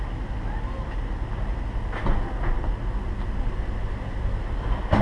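Steady low rumble of an idling vehicle, with a few short knocks, the loudest near the end.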